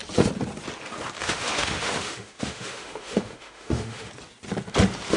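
Cardboard sheets being handled and pushed into a large cardboard box: irregular thuds and knocks of card against card, with scraping and rustling between them.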